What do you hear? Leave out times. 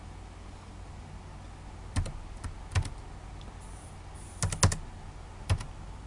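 Computer keyboard keystrokes: a handful of separate key presses at irregular intervals with pauses between them, over a steady low hum.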